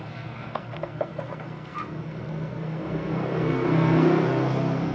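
A motor vehicle engine running steadily, swelling louder about four seconds in, with a few light metallic clicks of a screwdriver working the regulator's mounting bolt.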